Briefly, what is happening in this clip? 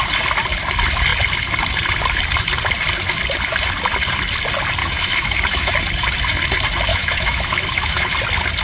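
Shallow stream water trickling and babbling over a pebble bed, a steady, even flow with a low rumble beneath.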